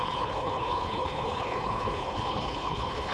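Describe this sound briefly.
Inline skate wheels rolling over brick paving: a steady, gritty rumble with a few light clicks.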